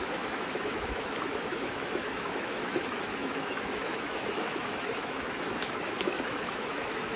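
Shallow, rocky stream running over stones, a steady rushing of water, with a couple of faint short clicks about five and a half seconds in.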